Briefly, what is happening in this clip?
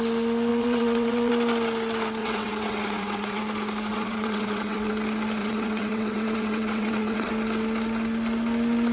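Electric walnut-peeling machine shelling corn: its motor hums steadily, wavering slightly in pitch, over the rattle and rush of cobs and kernels tumbling in the bucket.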